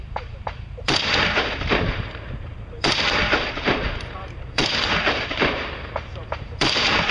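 Four single rifle shots fired about two seconds apart from a semi-automatic rifle close by, each trailed by a short run of echoes.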